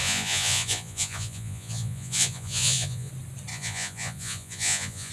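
Felt-tip marker rubbing back and forth on paper as a patch is coloured in solid green: faint, irregular scratchy strokes.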